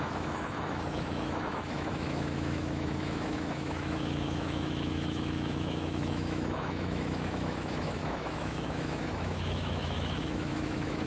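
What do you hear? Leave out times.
Ducati Monster 796's air-cooled L-twin engine running under way, with wind rushing over the microphone.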